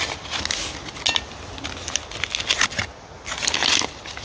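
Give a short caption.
Stiff plastic MRE ration packaging being handled and torn, crinkling and crackling in irregular bursts.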